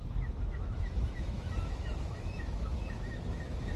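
Birds chirping in short, quick calls, about three a second, over a steady low rush of wind.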